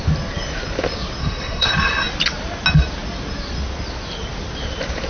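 Metal spoon clinking against a ceramic bowl, a few light clinks about two to three seconds in, the first one ringing briefly. Faint bird chirps in the background.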